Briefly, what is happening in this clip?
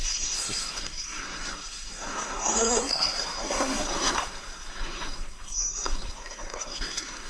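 Stream water rushing, with irregular splashing from a hooked brown trout being fought in the water.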